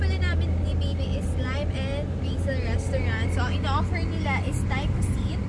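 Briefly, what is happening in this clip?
Steady low rumble of a car's engine and tyres heard from inside the cabin while driving.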